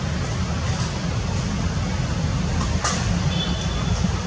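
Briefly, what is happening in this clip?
Steady background noise: a low rumble with an even hiss, and a couple of faint clicks.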